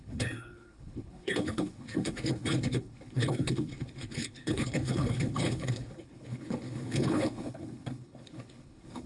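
Marshall steam roller on the move, its motion and gearing clanking and knocking in uneven clusters over a deep rumble, with short lulls between.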